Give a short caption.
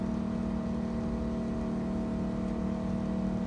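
Cabin noise of an Airbus A380's Engine Alliance GP7200 turbofans heard from an upper-deck window seat: a loud, steady engine drone with a low hum.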